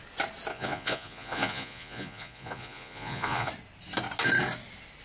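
Small metal clicks and rattles as a spring wire clamp and mounting plate are worked into a metal Par 56 light can by hand, with one loud metallic clack about four and a half seconds in.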